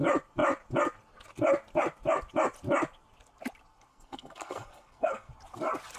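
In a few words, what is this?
dog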